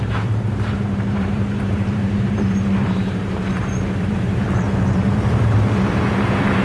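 2007 Dodge Ram's 5.9-litre Cummins diesel idling steadily through its 7-inch exhaust stacks just after a cold start at −14 degrees; it gets a little louder around five or six seconds in.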